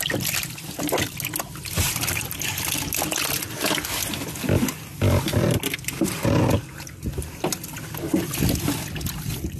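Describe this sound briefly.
A heap of live eeltail catfish squirming and slapping wetly against each other and the boat's hull.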